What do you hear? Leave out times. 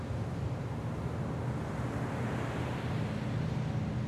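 A boat's engine running steadily with a low hum, under an even rush of water.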